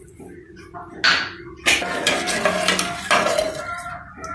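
Metal spoon stirring water and whole spices in an aluminium pressure cooker, clinking against the pot with several sharp knocks.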